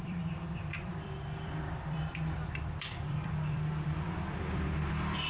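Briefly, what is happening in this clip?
Small metal pump parts clicking and tapping as they are handled and fitted, a few separate sharp clicks spread through, over a steady low hum.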